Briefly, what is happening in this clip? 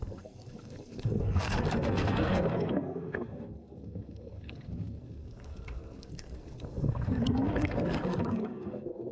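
Scuba diver breathing through a regulator underwater.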